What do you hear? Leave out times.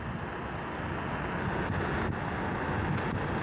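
Wind buffeting the microphone over a steady outdoor rumble, with a few light knocks.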